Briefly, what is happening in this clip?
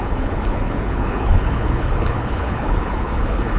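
A steady low outdoor rumble, with a few faint clicks from the wood fire crackling in the pizza oven.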